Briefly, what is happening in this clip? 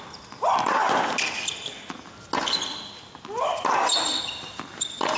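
A tennis rally on a hard court: after a near-silent moment for the service toss.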